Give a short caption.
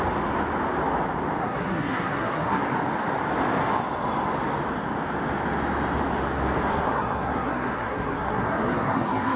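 T3-VPNP modernized Tatra T3 tram rolling along the track.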